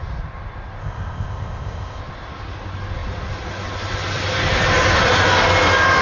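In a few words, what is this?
freight train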